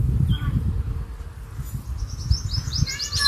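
A small bird singing a quick run of short, high, falling chirps about one and a half seconds in, over a low wind rumble on the microphone; the sound cuts off suddenly just before the end.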